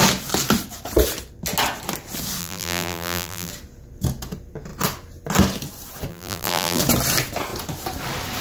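Packing tape tearing and cardboard rustling and scraping as a large cardboard box is pulled open and the outer box is slid off, with a couple of dull knocks.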